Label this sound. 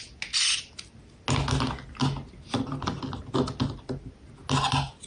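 handling noise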